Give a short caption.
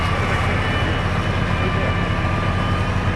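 Volvo BV 202 tracked vehicle's four-cylinder petrol engine running steadily under load as the vehicle crawls through deep mud and water, with a faint whine that drifts up and down in pitch.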